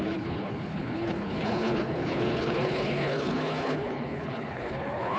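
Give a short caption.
Monster trucks' supercharged V8 engines revving hard as they race, their pitch rising and falling over and over.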